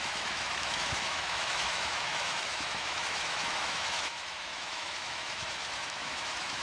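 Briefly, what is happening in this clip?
HO-scale model freight train of hopper cars rolling along the track: a steady hissing rumble of wheels on rail, with a few faint clicks, over the background noise of a busy hall.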